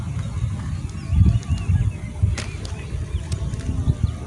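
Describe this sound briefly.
Birds chirping.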